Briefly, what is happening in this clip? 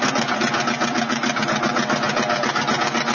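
A compact tractor's diesel engine runs steadily under a heavy load, with a fast, even firing beat, as it climbs a steep slope. Men's voices call out now and then over it.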